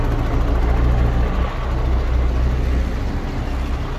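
Six-cylinder diesel engine of a 2010 MAN TGS 26.440 truck idling steadily.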